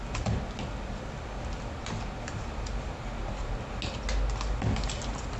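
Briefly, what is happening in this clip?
A fork stirring thick banana bread batter in a mixing bowl, with scattered light clicks of the fork against the bowl.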